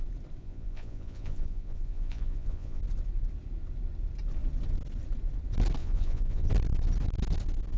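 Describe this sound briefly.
An off-road vehicle driving over a rough dirt track: a loud, low rumble of engine and tyres with scattered knocks and rattles from the bumps.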